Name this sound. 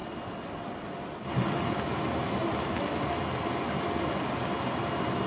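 gas stove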